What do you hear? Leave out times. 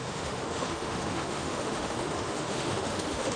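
Heavy rain falling in a steady hiss.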